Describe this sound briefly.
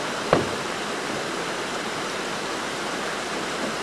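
Steady rush of a shallow, fast-flowing river running over stones.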